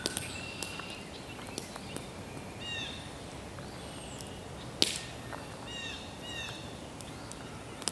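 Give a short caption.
Birds chirping and singing in short repeated phrases over a steady outdoor background. A wood campfire gives scattered sharp pops.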